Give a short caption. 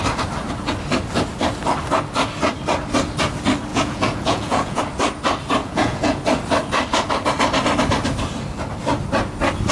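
Steam locomotive pulling away with a train of empty cars.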